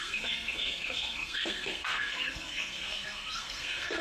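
Small songbirds chirping in quick, short repeated notes, with a few sharp clicks about halfway through.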